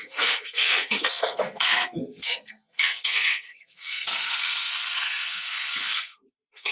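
Dry grain being scooped with a plastic cup and tipped into a metal pot: rustling and clattering of the cup, sack and pots, with a steady hiss of grain pouring for about two seconds from about three and a half seconds in, cut off sharply.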